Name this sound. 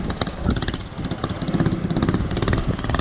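engine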